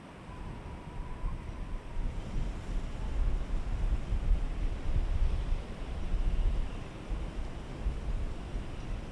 R. Direita, Angra do Heroísmo, Portugal - Vento na rua
O vento na rua